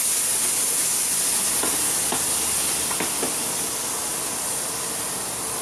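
Marinated beef steaks sizzling on a hot gas barbecue grate, a steady hiss. A few short clicks of metal tongs against the meat and grate come about two to three and a half seconds in.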